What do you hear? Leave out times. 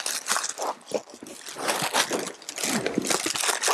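Tissue paper and shoe-box packaging being handled, rustling and crinkling in irregular bursts with a few short pauses.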